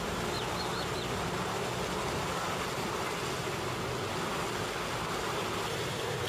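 High-tide seawater rushing and splashing as it pours over and along a street curb, a steady rush.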